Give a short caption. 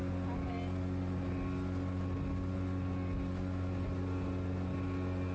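Engine of a river passenger speedboat running steadily at cruising speed, heard loud from inside the covered passenger cabin.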